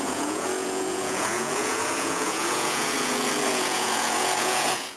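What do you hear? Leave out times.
Dragster engine revving hard, its pitch rising and falling again and again.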